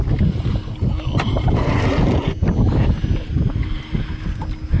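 Wind buffeting the microphone on an open boat, with water lapping at the hull and one sharp knock about one and a half seconds in.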